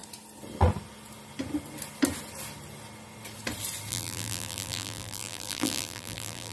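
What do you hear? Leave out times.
Cooking in a pan: several sharp knocks and clinks of utensils against cookware.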